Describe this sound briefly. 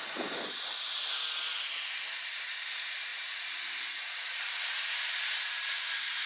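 Twin JetCentral Super Eagle model jet turbines (about 30 lb thrust each) of a large RC F-4 Phantom running as it taxis up close and passes: a loud high whine over a rushing hiss.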